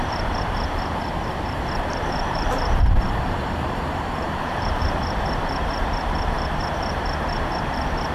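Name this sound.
insect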